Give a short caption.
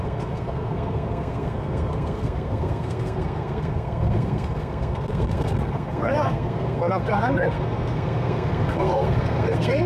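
Kenworth W900L semi truck running at steady highway speed: a continuous low diesel engine drone mixed with road noise.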